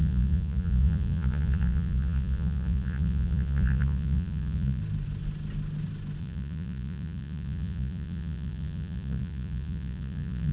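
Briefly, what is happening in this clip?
Land Rover Discovery's engine pulling the vehicle over rough off-road ground.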